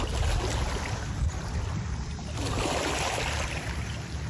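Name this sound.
motorboat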